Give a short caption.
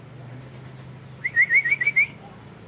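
Male green leafbird (cucak ijo) singing loudly in bursts of fast, varied whistled phrases and trills, with short pauses between them, including quick series of repeated rising notes.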